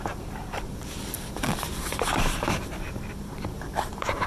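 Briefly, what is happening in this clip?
Cardboard Google Pixel 6 box being opened and handled by hand. A short sliding rustle as the lid comes off.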